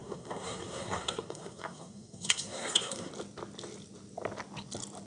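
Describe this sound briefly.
Close-miked eating sounds of rice and curry being eaten by hand: wet chewing with irregular small mouth clicks and snaps, and soft squishing as fingers mix rice on a steel plate. A faint steady hum runs underneath.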